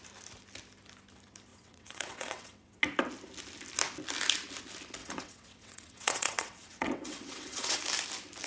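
Plastic packing wrap crinkling and rustling in irregular bursts as it is handled and pulled off a wrapped crystal, with several sharper crackles in the second half.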